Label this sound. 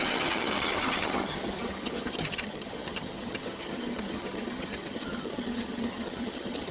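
clicking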